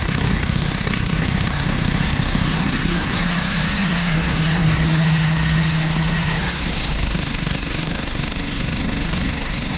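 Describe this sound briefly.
Pressure washer running steadily under load, a loud continuous machine hum with the hiss of the water jet on top.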